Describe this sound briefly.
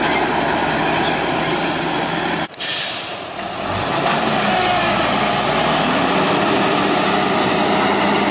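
Diesel engine of a loaded ten-wheel dump truck running as the truck approaches on a dirt road, growing louder.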